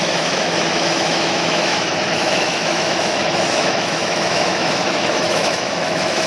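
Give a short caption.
Dry-coffee huller driven by a small engine, running steadily while dried coffee beans are fed through and hulled.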